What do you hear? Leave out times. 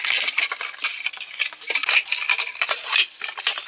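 Small blade of a Victorinox Swiss Army knife cutting and scraping into a wine cork: a dense, scratchy crackle of many small clicks.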